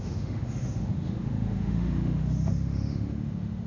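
Engines of cars passing slowly close by: a low, steady hum that swells about two to three seconds in. A few short, high chirps sound over it.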